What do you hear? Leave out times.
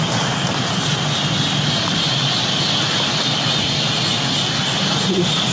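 Steady high-pitched insect drone, like a cicada or cricket chorus, running without a break.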